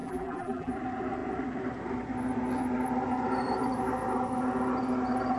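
LGB G-scale model of Rhaetian Railway Bernina railcars running on garden track: a steady hum from the motors and gearing over the noise of the wheels on the rails, growing louder about two seconds in as the train passes close.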